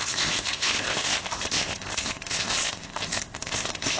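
Foil wrapper of a 2019 Panini Phoenix football card pack being torn open and crinkled by hand: a dense run of sharp crackles and rips.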